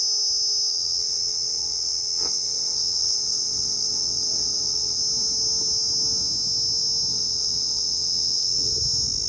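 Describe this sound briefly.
Cicadas singing.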